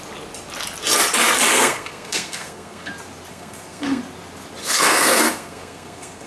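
Slurping of noodles and soup broth: a long loud slurp about a second in, a short one just after, and another about five seconds in.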